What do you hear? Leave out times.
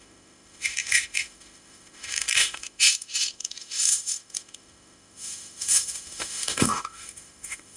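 Small plastic and foam items handled and set down over a glass dish of slime: scattered sharp clicks and taps with short crinkling, tearing-like rustles, and quiet gaps between them.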